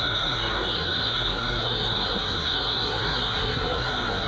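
Yamaha Virago 125's small air-cooled V-twin running steadily on the move through its drilled-out exhaust, with wind rushing over the microphone.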